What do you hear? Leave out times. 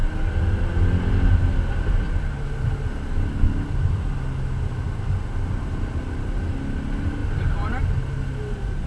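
BMW E39 M5's 4.9-litre V8 heard from inside the cabin while the car is driven hard, its pitch rising and falling repeatedly as it accelerates and lifts between corners.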